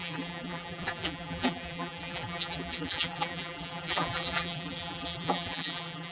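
Scattered light metallic clicks and taps as a starter motor and its mounting bolt are handled against a Briggs & Stratton single-cylinder engine block. The sharpest clink comes about three and a half seconds in, another about five and a half seconds in.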